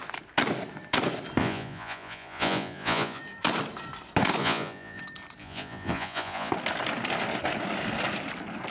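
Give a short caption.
Competition gunfire from a shotgun/pistol stage: many shots in quick strings with short pauses between. Steel targets ring after some hits, with brief clear tones.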